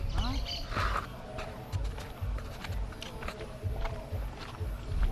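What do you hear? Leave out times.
Footsteps on a dry dirt path.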